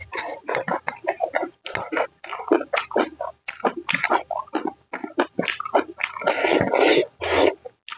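Close-miked chewing of a hand-fed mouthful of rice and noodles: irregular wet mouth smacks and small crunches, busiest about six and a half seconds in.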